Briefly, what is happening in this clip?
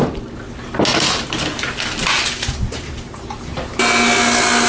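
A few sharp knocks and clatters of wood against the clamps and bench as the glued-up block is freed from its clamps and set down.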